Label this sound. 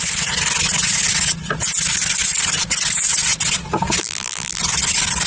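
hand sanding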